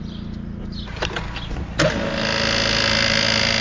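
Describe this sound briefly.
A low, steady pump hum with a few light clicks of glass sample jars being moved.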